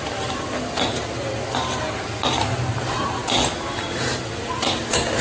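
A handful of faint, irregular light clicks as a wire whisk knocks against the mixing bowl while thick cake batter is poured and scraped out into a steel pan.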